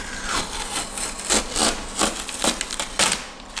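Masking tape being peeled off a car's painted tailgate in about half a dozen short ripping pulls, tearing through the freshly sprayed Plasti Dip film around the badge.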